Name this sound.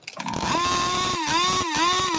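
RC boat engine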